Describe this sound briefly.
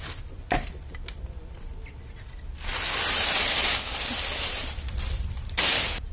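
A hatchet chopping kindling on a wooden stump, four sharp strokes.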